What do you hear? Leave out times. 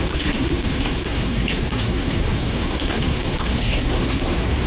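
Snow crackling and crunching close to the microphone: a dense, fine crackle of many small, irregular clicks over a soft hiss.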